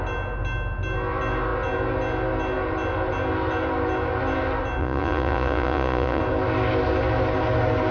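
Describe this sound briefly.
BNSF GE ES44C4 locomotives approach and pass.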